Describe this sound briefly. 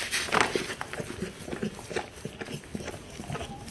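German shepherd–boxer mix mother dog licking and nuzzling her newborn puppy.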